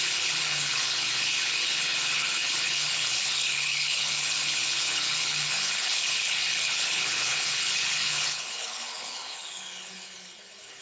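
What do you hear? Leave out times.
Corded electric drill running free at full speed in two long bursts, each ending in a falling whine as the trigger is released and the motor winds down.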